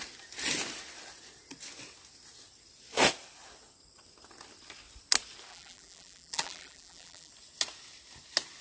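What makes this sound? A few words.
clicks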